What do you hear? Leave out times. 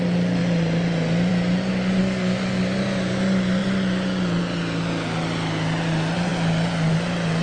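A Pro Stock pulling tractor's turbocharged diesel engine runs flat out under full load as it pulls the sled.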